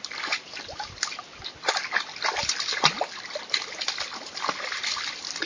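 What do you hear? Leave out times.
Two Vizsla dogs splashing and sloshing through shallow water running down a rock channel, in irregular splashes over a steady trickle of flowing water.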